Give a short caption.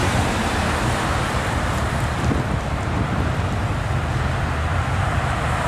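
Sports car engine pulling away with a steady low note, mixed with passing road traffic.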